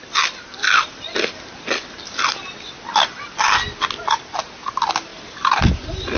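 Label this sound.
chewing snack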